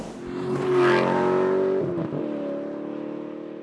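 A motor vehicle engine revving up about a second in, then holding a steady note that fades away.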